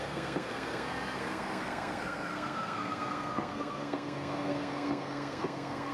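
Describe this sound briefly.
British Rail Class 158 diesel multiple unit pulling away, its underfloor diesel engines running under load.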